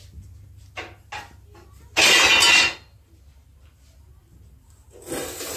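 A loud, harsh noise lasting under a second, about one and a half seconds in. Near the end, the scrape and rattle of a steel sheet being lifted off a pile of sheets.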